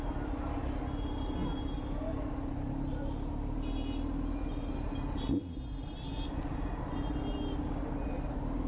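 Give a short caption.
Kawasaki Z900's inline-four engine with an Arrow exhaust running at a steady note amid road traffic.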